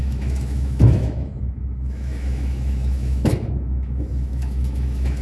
Sound effects > Objects / House appliances
DOORAppl-Samsung Galaxy Smartphone, CU Grill, Open, Close Nicholas Judy TDC
A grill door opening and closing.
close, door, foley, grill, Phone-recording